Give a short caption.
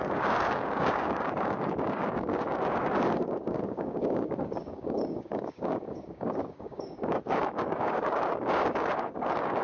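Wind buffeting the microphone while moving along a road.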